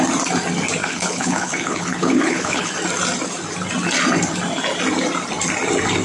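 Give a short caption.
Hot oil sizzling steadily around round batter pancakes deep-frying in a pan, with scattered sharp crackles and pops.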